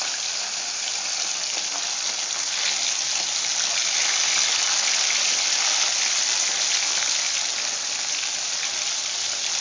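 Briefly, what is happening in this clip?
Masala-coated rohu fish pieces deep-frying in hot oil in a steel kadai.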